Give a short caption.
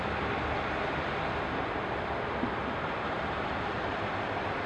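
Diesel railcar pulling out of the station: a steady rumble and rushing noise at an even level.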